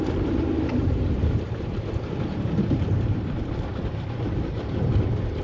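Outboard motor running steadily with a low drone as it pushes a small aluminum boat along.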